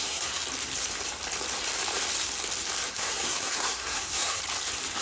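Plastic shipping mailer crinkling and rustling as it is torn and pulled open by hand.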